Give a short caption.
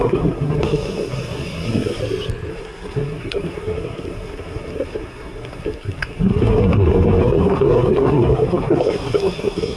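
Scuba diver breathing through a regulator, heard underwater.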